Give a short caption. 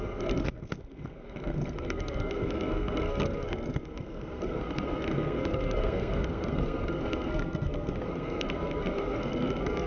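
Steady rushing noise of a fat-tyre bicycle riding across snow on lake ice.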